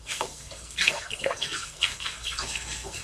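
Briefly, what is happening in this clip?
Water splashing and pouring as a beagle is rinsed by hand over a basin, in irregular splashes and trickles.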